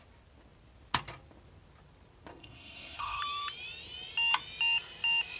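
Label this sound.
computer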